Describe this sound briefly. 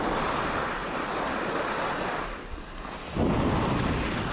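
Skis sliding and scraping over hard-packed snow during a downhill run, with wind rushing over the GoPro's microphone.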